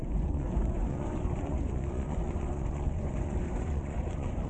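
Steady low rumble aboard a fishing boat: the boat's engine running, with wind and water noise on the microphone and a faint steady hum.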